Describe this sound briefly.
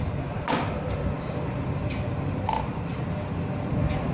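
A few light clinks and knocks on a steel plate while soft chhana patties are shaped by hand on it.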